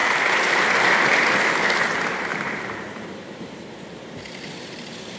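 Audience applauding, swelling and then dying away about two and a half seconds in.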